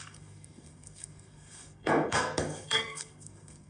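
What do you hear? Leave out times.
Raw eggs being cracked into a glass mixing bowl.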